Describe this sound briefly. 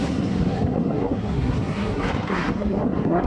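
Wind buffeting the microphone of a camera carried by a downhill skier, over a heavy low rumble, with skis scraping and hissing on packed snow in uneven surges.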